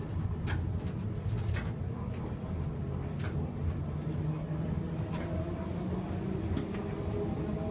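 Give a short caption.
A 1959 Gotha T57 tram running along the track, heard from the driver's cab. The traction motors whine and rise in pitch as the tram gathers speed, over a steady rumble. Sharp clicks and clatter from the wheels come over rail joints throughout.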